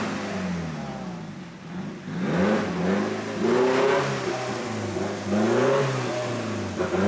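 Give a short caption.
Open-class off-road 4x4 competition car's engine revving up and down over and over.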